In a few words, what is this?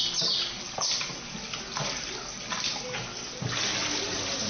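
kitchen tap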